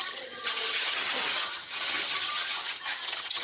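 A young child's voice faintly in the background, with rustling and handling noise.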